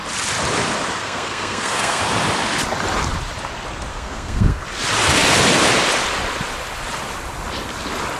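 Small waves breaking and washing up on a sand-and-pebble shore, with wind on the microphone. A low thump about four and a half seconds in is followed by a louder surge of wash.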